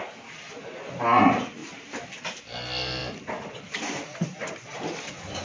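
Cattle mooing in a shed: two calls, a louder one about a second in and a shorter one about two and a half seconds in.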